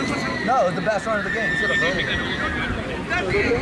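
Men's voices calling out on an open rugby pitch, over a long, high, slightly falling tone held for nearly three seconds.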